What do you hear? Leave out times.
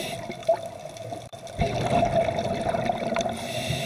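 Scuba regulator breathing heard underwater.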